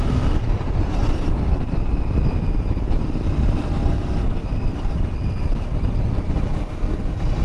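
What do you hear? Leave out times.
Royal Enfield Interceptor 650's 648 cc parallel-twin engine through its stock exhaust, running under way and pulling hard, its pitch rising and falling several times as the rider accelerates and eases off.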